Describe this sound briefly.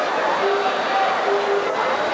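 Crowd noise from a large audience: many voices at once in a steady hubbub.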